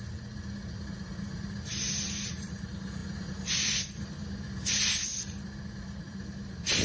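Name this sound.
air chuck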